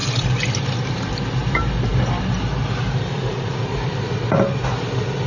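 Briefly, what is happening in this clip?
Pineapple juice poured from a glass bowl into a pot of cooking chicken, a liquid pouring sound over a steady low hum.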